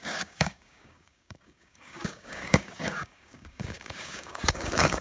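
Cardboard shipping box being opened: irregular scraping and tearing noises with several sharp knocks, busiest and loudest near the end.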